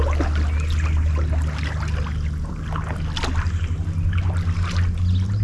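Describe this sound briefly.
Small water splashes and drips next to a kayak as a hooked bass is worked in.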